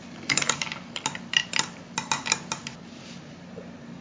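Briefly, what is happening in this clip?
Lemon highball poured into a glass mug of ice, with ice cubes clinking against the glass. After a quiet start with faint scattered clicks.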